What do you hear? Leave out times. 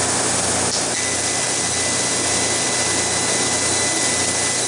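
Kern 400-watt CO2 laser cutter cutting brass sheet: a loud steady hiss of the assist gas blowing through the cutting nozzle, over a low evenly pulsing machine hum.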